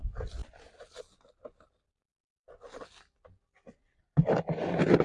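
A cup scooping wood ash from a plastic bucket and tipping it onto the ground at a banana plant's base: short bursts of scraping and rustling with brief gaps. The loudest burst comes about four seconds in, as the cup goes back into the bucket.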